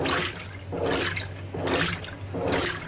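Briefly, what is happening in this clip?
Mueller Energy 8 kg top-load washing machine agitating a small load of white clothes in a low water level.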